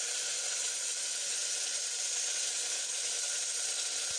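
Water poured onto hot ghee-roasted broken wheat in an aluminium pressure cooker, sizzling and steaming with a steady hiss.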